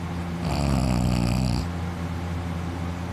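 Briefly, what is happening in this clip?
A man snoring loudly in deep sleep, lying on his back with his mouth open, his throat and uvula vibrating.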